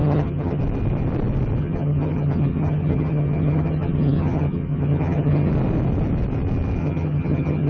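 Wind rushing over the microphone of a camera on a small electric RC flying wing in flight, over the steady buzz of its motor and propeller with a faint high whine.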